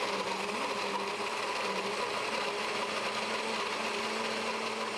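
Countertop blender running on high, blending ice and coconut water into a slush: a steady motor hum whose pitch rises a little about two seconds in.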